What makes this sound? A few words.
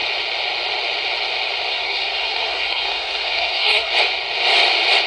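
radio static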